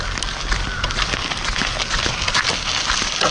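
Hero Lectro C7+ electric cycle pedalled as a plain bicycle with its motor off, rolling over a gritty dirt yard: irregular light clicks and crackle from the tyres and drivetrain, with no motor sound.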